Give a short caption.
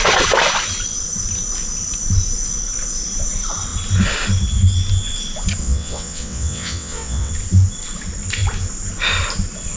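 Steady high-pitched chorus of insects in flooded rainforest, with an occasional bird call.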